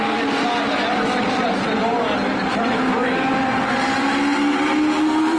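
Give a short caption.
A pack of Legend race cars running at racing speed, their Yamaha motorcycle engines revving high and overlapping. The pitch climbs as they accelerate and sags as they back off, swelling and fading as the field passes.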